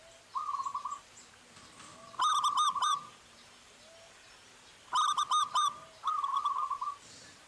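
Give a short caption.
Zebra doves (perkutut) cooing.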